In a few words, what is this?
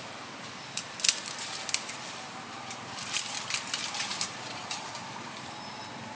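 dry leaves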